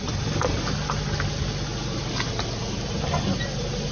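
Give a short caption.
Car engine idling steadily while its tyre rolls over and crushes bell peppers and other vegetables on concrete, giving crackling crunches.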